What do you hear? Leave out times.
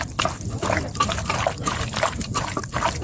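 A hand squishing and kneading raw chicken pieces in a thick yogurt marinade: irregular wet squelches and slaps.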